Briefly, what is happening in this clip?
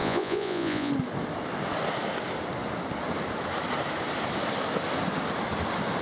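Big wind-driven lake waves surging and breaking against a concrete seawall, with spray washing over, a loud steady rush of water throughout.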